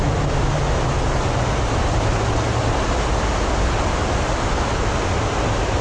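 Steady rushing of a rain-swollen river flowing past, an even hiss without breaks.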